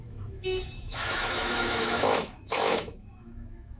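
Ryobi cordless drill running into a wooden wall board: a quick blip, a steady run of about a second and a half, then one short final burst.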